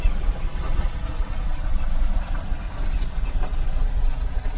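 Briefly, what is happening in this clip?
Outboard motor of an aluminium fishing boat running, a loud, uneven low rumble as the boat turns away from the landing onto the lake.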